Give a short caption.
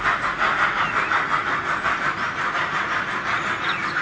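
H0-scale model freight wagons rolling past on the track: a steady, rapid rattle and clicking of small metal wheels on the rails, with a faint high squeak now and then.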